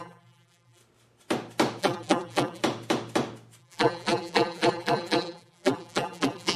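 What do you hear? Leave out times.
Soft-faced plastic mallet tapping a lathe compound's handwheel onto its screw shaft.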